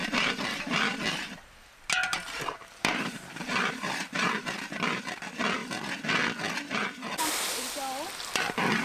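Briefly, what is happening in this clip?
Metal spatula scraping and stirring curry paste frying in oil in a large wok, with a steady sizzle and repeated scrapes of metal against the pan.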